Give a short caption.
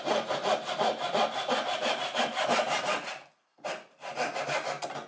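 Handsaw cutting through a pine beam to form a tenon, a long run of quick back-and-forth rasping strokes broken by a few brief pauses.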